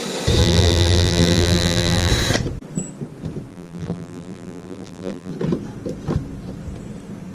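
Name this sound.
power drill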